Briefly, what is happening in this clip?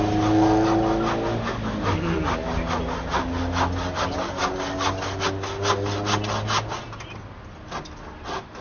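A motor running over a steady low hum.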